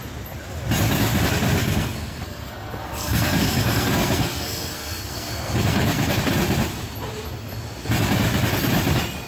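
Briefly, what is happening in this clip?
Freight train's covered hopper cars rolling past at close range.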